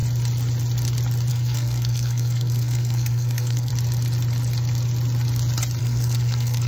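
Seafood green-onion pancake batter sizzling in a frying pan, over a loud steady low hum.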